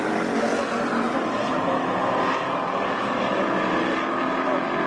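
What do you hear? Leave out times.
A pack of WISSOTA street stock race cars with V8 engines running hard at racing speed, loud and continuous, the engine pitch rising and falling as cars accelerate and pass.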